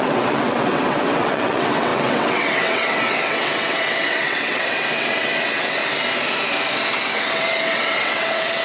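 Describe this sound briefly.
Profile wrapping machine running: a steady mechanical drone of its electric gear motors and feed rollers with several high whining tones.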